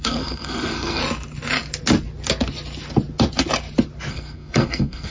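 Scissors cutting through the plastic shrink-wrap on a cardboard box, with faint crinkling of the wrap and several sharp clicks and taps spaced roughly a second apart.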